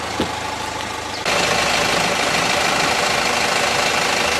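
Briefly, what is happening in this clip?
Plastic toys being crushed under a slowly rolling car tyre, with bursts of sharp cracks and crunches a few times, over the car's engine running steadily at idle. The engine hum changes abruptly several times between separate takes.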